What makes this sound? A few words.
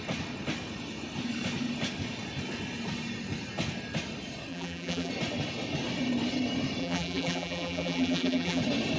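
train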